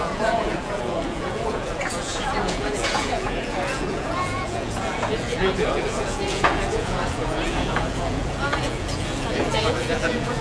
Sartène place du village
Captation : ZOOM H6
26 July 2022, 16:00